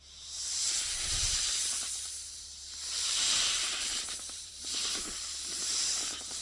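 Snake hissing in three long, swelling breaths, each rising and fading away.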